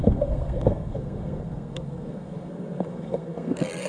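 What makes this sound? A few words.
kayak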